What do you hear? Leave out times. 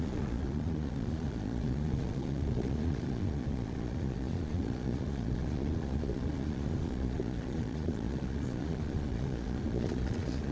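Steady engine and road noise inside a car's cabin while it drives along at an even speed.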